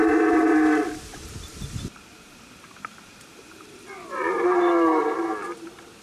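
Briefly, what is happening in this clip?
Red deer stag roaring in the rut.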